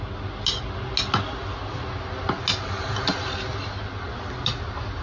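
A metal fork clinking and scraping against ceramic plates, about six sharp separate clinks a fraction of a second to a second or two apart, over a low steady hum.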